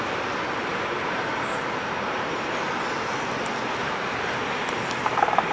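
Steady rushing drone of an inland motor tanker passing on the river, with a brief cluster of high chirps about five seconds in.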